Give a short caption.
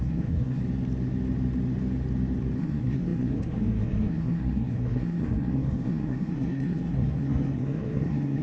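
Snowmobile engine running, heard from the sled's own back seat.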